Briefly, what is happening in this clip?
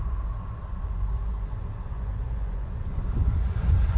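Wind buffeting the microphone, with a distant passenger train approaching down the line.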